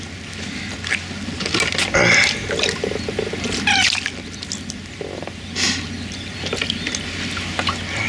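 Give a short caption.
Rustling, scattered knocks and some watery pouring and splashing as a landed carp is handled in a retaining sling on the bank and a bucket is lifted beside it.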